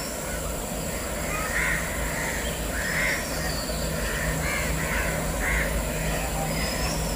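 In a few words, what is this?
crow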